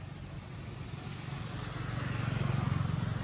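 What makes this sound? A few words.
motor vehicle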